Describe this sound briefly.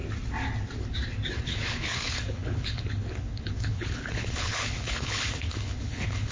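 Shih Tzu puppies playing, with scattered short scuffles and clicks and brief small puppy sounds, over a low steady hum.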